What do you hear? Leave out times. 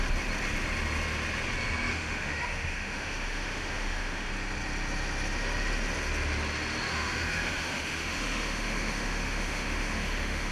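Go-kart running at speed around a track, heard from a camera mounted on the kart, as a steady low engine hum under a wide rush of noise.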